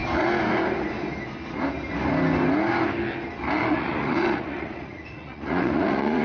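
Monster truck engine revving in repeated bursts, its pitch climbing and falling about four times.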